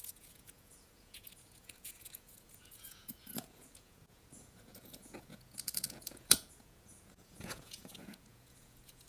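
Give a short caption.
Cardboard and wooden sticks being handled and fitted together: scattered clicks, taps and rustling.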